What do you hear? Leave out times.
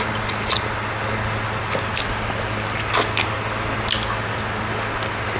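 A person biting and chewing barbecued pork rib meat off the bone close to the microphone: scattered soft wet smacks and small clicks.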